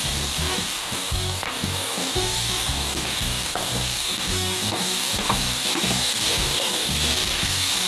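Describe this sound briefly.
Finely chopped onion, later joined by celery and carrot, sizzling steadily in butter in a nonstick pan while a wooden spoon stirs it, scraping and tapping against the pan now and then.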